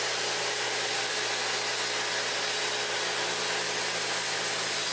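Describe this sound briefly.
Festool plunge-cut circular saw running at full speed and ripping through a pine board, a steady loud cutting noise with a constant motor hum underneath.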